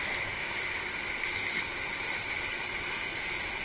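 Whitewater rapids rushing steadily around an inflatable raft, with one brief knock about one and a half seconds in.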